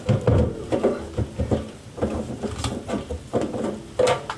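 Drain pipe fittings knocking and clattering as a tailpiece is handled and worked into a slip-joint drain connection, with irregular knocks, the loudest about half a second in and just after four seconds.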